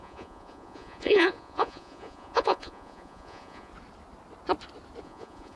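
A dog giving a few short, high whines or yips, the first the longest and wavering in pitch, then four brief ones spread over the next few seconds.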